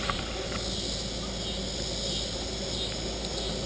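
Steady chorus of crickets and other insects chirring in summer woodland, with a couple of faint clicks.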